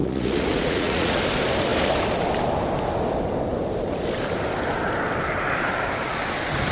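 Sea surf and wind ambience, a steady rushing that starts abruptly out of silence and swells near the end.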